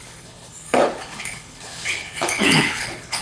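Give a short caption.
Dishes and cutlery clinking and knocking on a table.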